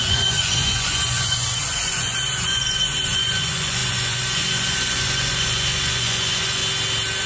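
Cordless drill running at a steady speed with a constant motor whine, boring a 3/8-inch bit up through a wooden wall top plate.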